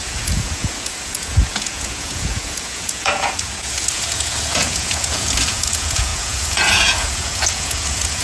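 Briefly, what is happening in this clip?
Stuffed reshte khoshkar pastries frying in a pan with a steady sizzle, with scattered light clicks and taps as pieces are lifted out onto a metal tray.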